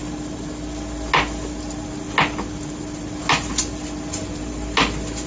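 Knife slicing tempeh on a plastic cutting board: four sharp taps about a second apart as the blade meets the board, over a steady low hum.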